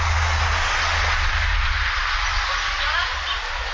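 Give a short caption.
Outdoor street ambience.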